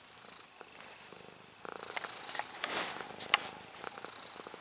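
Domestic cat purring while its chin and cheek are scratched. From about two seconds in, crackly rustling with sharp clicks is the loudest sound: fur and fingers rubbing close to the microphone.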